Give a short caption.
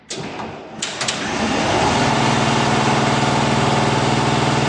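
A Richpeace 12-head flat embroidery machine running a test stitch-out, its many heads stitching together in one steady mechanical drone.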